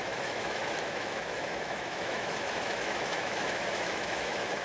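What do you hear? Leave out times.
Rain falling steadily onto glass.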